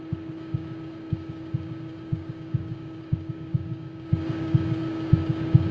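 Soft heartbeat-like thuds in pairs, about one pair a second, over a steady low hum. About four seconds in, a hiss swells up and the thuds come faster and louder.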